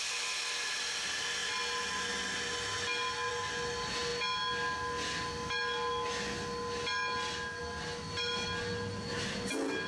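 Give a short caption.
Baldwin steam locomotive at close range.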